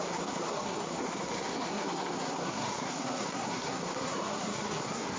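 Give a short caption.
Small engine of a homemade motorized dog sled running steadily as the sled travels over snow.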